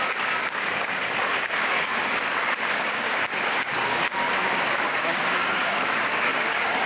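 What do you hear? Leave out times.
Audience applauding steadily, with many hands clapping and a few voices calling out over it.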